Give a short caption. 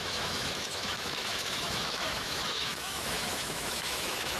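Truck sliding and tumbling down a snowy, wooded slope, a steady crackling and rustling of snow and brush with no single big impact.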